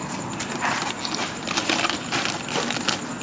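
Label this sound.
snack bag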